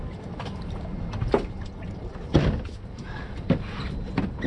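A handful of sharp knocks and thumps, the loudest about two and a half seconds in, over a steady low rumble of wind and water on a drifting fishing boat.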